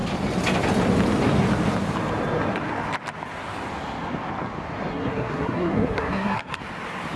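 Low rumble of a freight train crossing a steel swing bridge, with wind on the microphone. The sound cuts off abruptly about two and a half seconds in to quieter wind noise, and cuts again shortly before the end.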